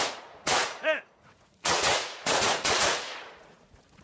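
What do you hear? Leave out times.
Pistol shots fired close by at a rapid match pace, about fifteen in all: single shots, pairs and quick strings of three or four, separated by short pauses. Each shot has a brief ringing tail.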